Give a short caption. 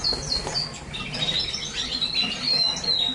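Agate red mosaic canary singing.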